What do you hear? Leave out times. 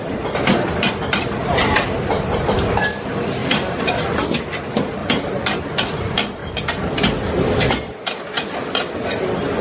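Metal spatula clanking and scraping against a steel wok in quick, irregular strokes as pad thai is stir-fried, over a steady bed of sizzling and burner noise.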